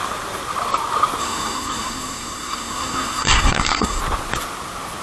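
A short cluster of knocks and clatter from a hand and fishing tackle against wet shoreline rock as a just-caught small fish is landed, followed by one more sharp knock. A steady high-pitched chirring sounds throughout.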